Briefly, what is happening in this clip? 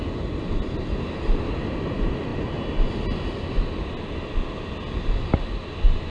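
Steady rumble of wind and ocean surf.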